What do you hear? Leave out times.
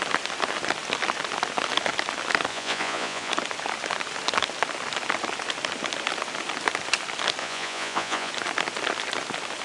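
Steady rain falling on trees and ground, a dense, even hiss full of small drop ticks.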